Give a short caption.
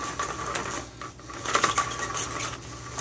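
Motor of a Hot Pursuit concealed-motion cat toy whirring as its wand sweeps around under the nylon cover, with scratchy swishing against the fabric.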